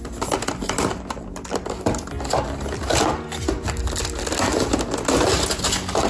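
A clear plastic storage tray being worked out of a tightly packed cardboard game box, with plastic crinkling and rustling from the tray and the bagged plastic pieces inside it. Irregular sharp clicks and knocks of plastic against cardboard mark the struggle to free it.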